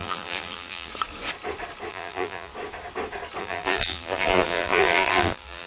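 A run of about four quick, loud breaths in and out, packed into a second and a half, after a few faint clicks.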